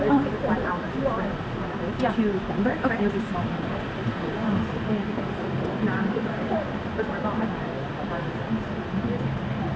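People talking indistinctly at a distance from the microphone, with no clear words and no other distinct sound.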